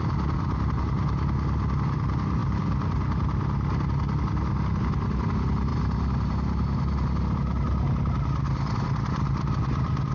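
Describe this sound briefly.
Motorcycle engine running steadily, its pitch shifting only a little with no hard revving.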